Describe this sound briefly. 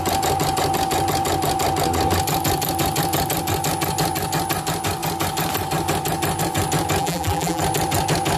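CNY E900 portable embroidery machine stitching a design.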